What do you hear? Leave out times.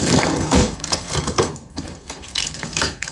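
Cardboard box being handled: scattered rustles, taps and sharp clicks as hands work on its surface.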